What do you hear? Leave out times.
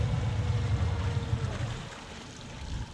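Fishing boat's outboard motor running.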